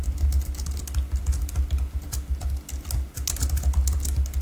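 Typing on a computer keyboard: a quick, irregular run of key clicks over a low steady hum.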